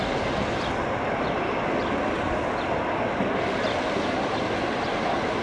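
Steady distant outdoor city hubbub: the murmur of a large gathered crowd mixed with traffic, heard from high above, with a few faint short bird chirps.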